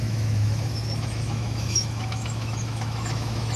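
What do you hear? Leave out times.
Dump truck's diesel engine running with a steady low hum while the raised bed tips out a load of rock and soil. Two sharp knocks cut through.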